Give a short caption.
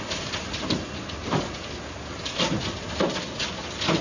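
Heavy diesel tipper truck engine running steadily.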